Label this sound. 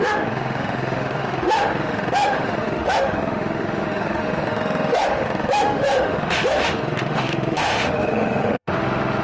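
riding mower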